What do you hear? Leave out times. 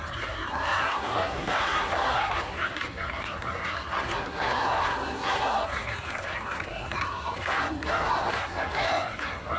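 Dense crowd of protesters shouting, many voices overlapping, with loud calls rising above the din.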